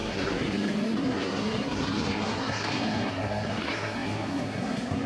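Small helicopter flying an aerobatic manoeuvre: a steady, loud drone of engine and rotor, with a brief rise in pitch about half a second in.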